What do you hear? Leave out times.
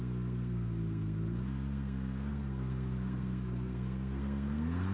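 Arctic Cat 1100 Turbo snowmobile's turbocharged four-stroke engine, with MBRP aftermarket exhaust, running hard under way from the rider's seat.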